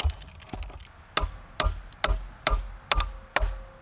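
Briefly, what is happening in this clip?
An electric blower runs steadily, fanning the charcoal forge, with a held whine.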